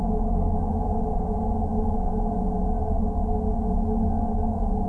Erasmusbrug, Rotterdam, Netherlands - Erasmusbrug
Recorded with LOM contact mics. Traffic jam makes the bridge vibrate constantly producing low frequencies and harmonics.